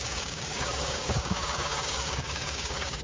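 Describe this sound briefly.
A rusty steel license plate being scrubbed by hand in a tub of foamy liquid.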